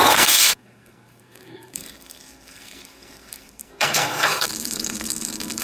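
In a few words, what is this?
plastic wrap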